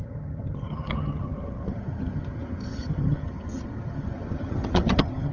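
Grey plastic cooler lid on a boat deck being shut, with a few sharp clicks as it closes near the end. Under it runs a low, uneven rumble.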